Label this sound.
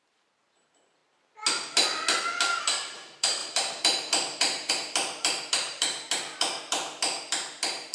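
hammer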